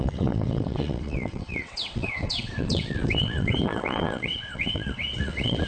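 Birdsong added in editing: a bird repeating short chirped notes, about two to three a second from about a second in, with three high falling whistles around two to three seconds in. Under it runs low wind and rustling noise on the microphone.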